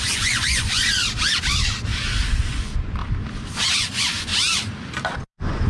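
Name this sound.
rubbing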